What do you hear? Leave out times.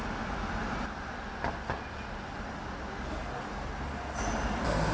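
Outdoor street noise with a steady vehicle rumble.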